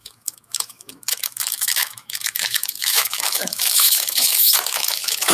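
Foil wrapper of an Upper Deck Series 2 hockey card pack crinkling as it is torn open, a dense run of crackles starting about a second in and going on until just before the end.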